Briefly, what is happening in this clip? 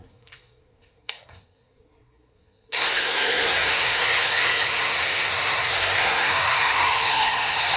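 Corded jigsaw cutting through PVC pipe held in a vise.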